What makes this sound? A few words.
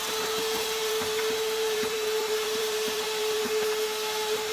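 vacuum cleaner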